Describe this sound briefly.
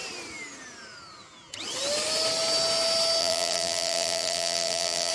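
A small electric motor runs with a steady high whine.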